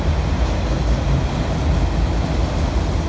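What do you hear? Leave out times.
Freight train of autorack cars rolling past, with a steady rumble of wheels on the rails.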